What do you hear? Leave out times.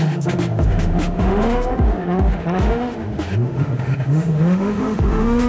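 Car engine revved hard again and again, its pitch climbing and dropping repeatedly, mixed with tyre squeal.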